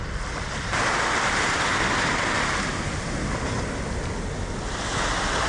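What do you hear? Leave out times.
Small waves breaking and washing up on a sandy beach: a steady rush of surf, with wind rumbling on the microphone.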